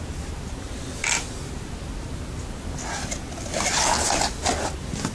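Small items being handled in a cardboard accessory box: a sharp click about a second in, then a run of rustling and clicking as a small metal piece is picked up.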